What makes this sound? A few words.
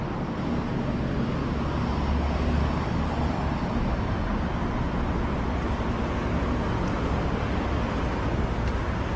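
traffic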